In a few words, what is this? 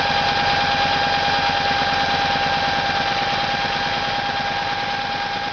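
drill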